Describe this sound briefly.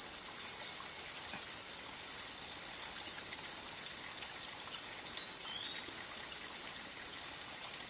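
A steady, unbroken high-pitched chorus of night insects over a faint background hiss.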